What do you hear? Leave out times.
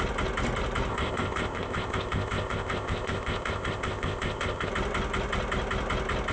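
The single-cylinder diesel engine of a 1954 Allgaier A111 tractor idling with a steady, even beat.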